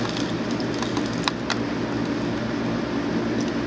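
Steady low hum of room noise, with two short clicks about one and a half seconds in.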